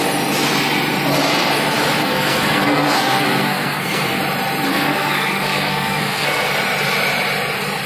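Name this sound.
machinery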